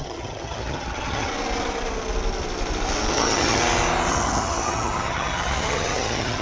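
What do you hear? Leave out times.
Paramotor's backpack propeller engine droning overhead, its pitch sweeping up and down several times as it flies past and away.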